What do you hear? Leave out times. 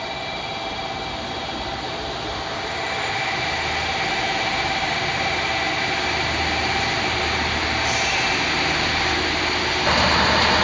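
Diesel railcar engine idling steadily at a station platform, a continuous low rumble with a faint steady whine.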